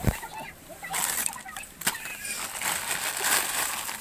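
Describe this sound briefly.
A plastic snack packet crinkling as a hand squeezes and presses it, in a few spells of crackling.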